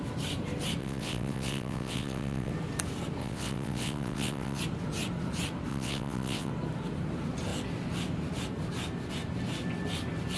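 Andis undercoat rake drawn through an Airedale terrier's wiry coat, pulling out loose undercoat: short brushing strokes at about two a second, with two brief pauses, over a steady low hum.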